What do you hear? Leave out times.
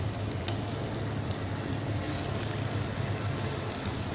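Hot oil sizzling steadily in a frying pan as palm-fruit fritters deep-fry, with a few light clicks of a spatula turning them.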